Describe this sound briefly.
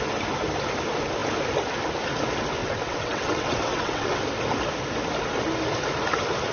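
River water running steadily over rocks in a shallow, rippling stretch: a constant rushing wash.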